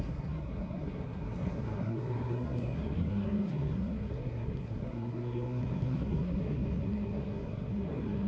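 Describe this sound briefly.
Mercedes-Benz O530LE Citaro low-entry city bus heard from inside the passenger cabin while driving. Its engine drone climbs in pitch and falls back several times as the bus accelerates and changes gear, over a steady road rumble.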